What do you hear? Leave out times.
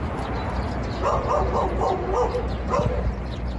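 A dog calling in short, pitched yelps.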